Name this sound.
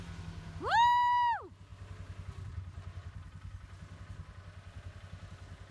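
vehicle engine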